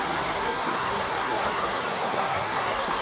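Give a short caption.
Waterfall pouring into a creek pool: a steady, loud rush of falling water that does not change.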